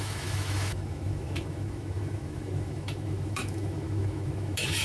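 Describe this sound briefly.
A spatula stirs and scrapes shiitake mushrooms and meat in a sizzling wok, with brief metallic rings off the wok.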